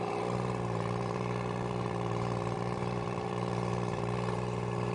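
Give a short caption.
Kubota B1550 compact tractor's diesel engine running steadily while it works the front-end loader through gravel.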